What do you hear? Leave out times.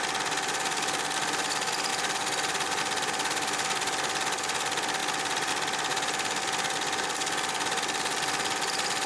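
Steady mechanical whirring of an 8mm film projector running, with a constant hum.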